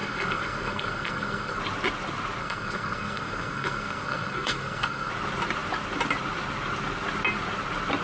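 Wooden chopsticks clicking and scraping against a stainless steel bowl as rice is stirred and picked up: scattered small irregular clicks, with a sharper one about four and a half seconds in and another near the end. A faint steady hum runs underneath.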